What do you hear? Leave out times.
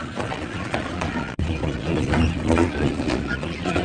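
Young quail in a wire cage pecking and scratching about, making many short scratchy clicks.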